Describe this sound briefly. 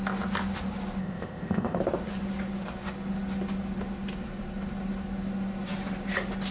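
A steady low machine hum, with scattered light clicks and knocks now and then.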